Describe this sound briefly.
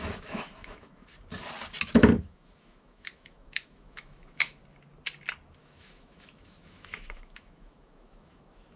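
Tools being worked while a bicycle chainring is torqued down with a half-inch torque wrench.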